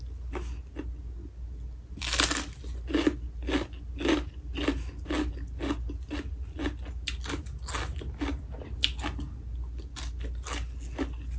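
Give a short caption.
Raw, crisp vegetable being bitten and chewed: a steady run of crunching chews.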